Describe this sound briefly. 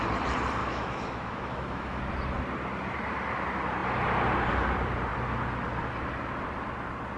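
Jet aircraft engine noise across the airfield.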